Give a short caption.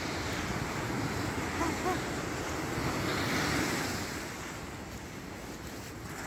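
Ocean surf breaking on a sandy beach, swelling in two long surges, with wind buffeting the microphone.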